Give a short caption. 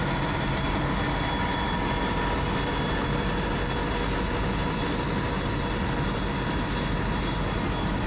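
EMD GP40 diesel locomotive with a road slug pulling a freight train past.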